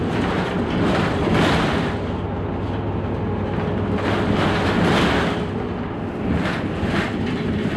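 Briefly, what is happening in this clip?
Heuliez GX 327 city bus under way.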